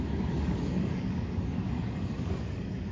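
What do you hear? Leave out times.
Double-stack intermodal train's well cars rolling past.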